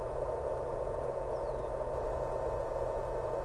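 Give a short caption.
Steady static hiss with a constant hum and tone from the audio channel of an analog FPV video downlink.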